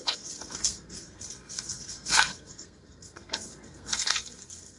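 Hands handling the clear plastic case and cardboard box of a trading-card power cube: irregular rustles, crinkles and clicks, the sharpest about two and a half seconds in and a quick run of them near the end.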